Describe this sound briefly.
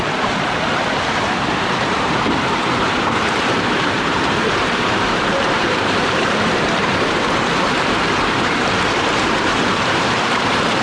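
Steady, loud rush of floodwater running over a road.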